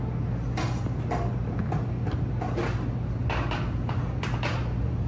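Light, sharp clinks and taps of utensils against ceramic and metal dishes as food is plated, scattered irregularly, over a steady low hum from the kitchen's extractor hood.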